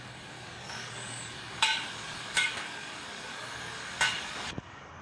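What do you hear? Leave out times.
Sharp metallic taps and clinks at uneven intervals, about half a dozen in all, over a steady background hiss.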